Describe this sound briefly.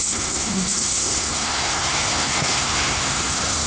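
Garden hose spraying water onto a foal's legs.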